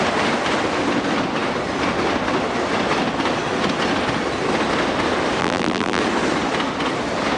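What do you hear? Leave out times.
Freight train of autorack cars rolling past: a steady, loud noise of steel wheels running on the rails, with faint repeated clicking.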